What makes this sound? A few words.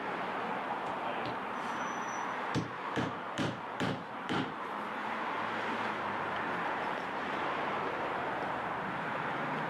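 hammer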